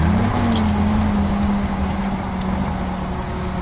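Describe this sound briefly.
1951 Chrysler M37CDN army truck's 251 flathead engine running on the move, heard from inside the cab with tyre and road noise underneath.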